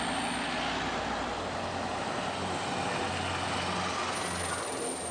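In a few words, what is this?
fire truck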